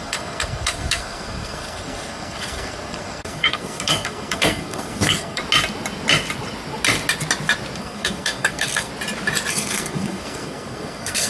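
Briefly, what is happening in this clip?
Irregular series of sharp clicks and clinks of hard objects knocking together, a few of them ringing briefly, over steady background noise.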